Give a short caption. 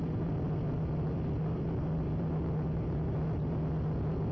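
Cabin drone of an ATR 42-300's twin turboprop engines and propellers on approach, loud and steady.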